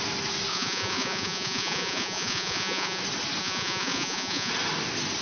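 Dual-press hot foil stamping and die cutting machine running: a steady mechanical noise with a hiss, and a faint steady tone underneath.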